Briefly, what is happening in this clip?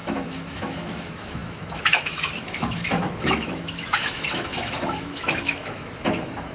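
Water splashing and sloshing in a sink as a wet dog's coat is scrubbed by hand, with many short irregular splashes.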